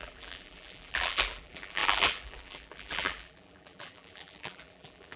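Packing tape ripped off a bubble wrap sleeve with a loud tear at the start, then the plastic bubble wrap rustling and crinkling in three short bursts as the sleeve of comics is handled and opened.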